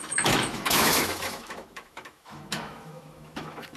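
The collapsible steel scissor gate of a 1936 ASEA elevator car is slid and latched shut with a loud metallic clatter, followed by a few clicks. About two and a half seconds in a steady low hum begins, the elevator's drive starting up.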